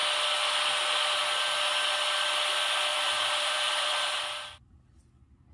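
A steady hiss of noise with a faint hum in it, like a running fan or white-noise machine, that cuts off suddenly near the end.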